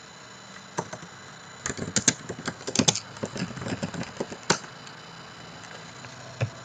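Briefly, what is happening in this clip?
Computer keyboard typing.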